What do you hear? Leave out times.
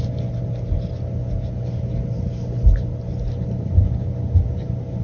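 Domestic cat giving several short, high-pitched meows scattered through the half-minute.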